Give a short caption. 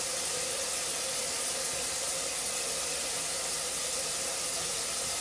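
A few knocks and clicks of handling.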